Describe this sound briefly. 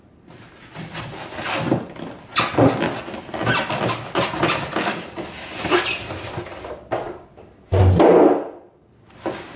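Cardboard carton and polystyrene foam packaging being handled and pulled apart: irregular rubbing, scraping and knocking.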